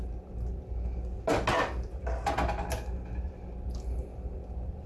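A spoon clacking against dishes as a thick meat-and-tomato-sauce mixture is spooned out: one sharp clack about one and a half seconds in, then a few softer knocks over the next second and a half.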